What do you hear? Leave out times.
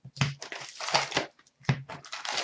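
Wrapped trading-card packs and their cardboard box crinkling and rustling as they are handled, pulled out of a freshly opened 2015-16 Upper Deck SP Authentic hockey box and stacked, with some tearing. The rustling comes in irregular short bursts.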